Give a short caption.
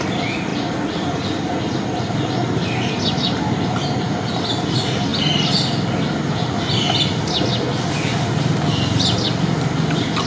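Outdoor background noise: a steady low hum with many short, high chirps scattered throughout, and a few sharp clicks.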